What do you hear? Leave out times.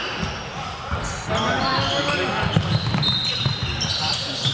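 Live game sound in a gym: a basketball dribbled on a hardwood court with repeated bounces, sneakers squeaking, and indistinct voices echoing in a large hall.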